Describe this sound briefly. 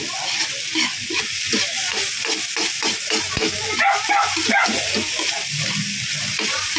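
Chopped scallions, chili, onion, garlic and ginger sizzling in hot oil in a wok while a spatula stirs and scrapes them around. There is a steady sizzle under repeated scrapes and taps of the spatula on the pan, with a few louder strokes.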